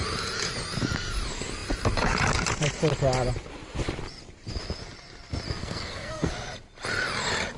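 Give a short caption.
Electric motor and drivetrain of a radio-controlled crawler on snow tracks, whining in short bursts with pauses between them as it drives through snow.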